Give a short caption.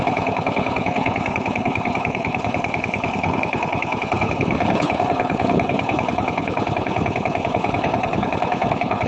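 Kamco power tiller's single-cylinder diesel engine running steadily with a fast, even beat as its rotary tines till dry field soil.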